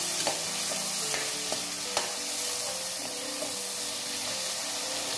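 Sliced onions and tomatoes sizzling steadily in hot oil as they are stirred in an aluminium pressure cooker with a perforated metal ladle. A few short clicks are heard as the ladle knocks and scrapes against the pot.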